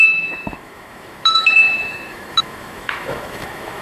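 Mobile phone ringtone: a short, bright chime of a few clear tones, sounding twice about a second and a half apart, then a faint click.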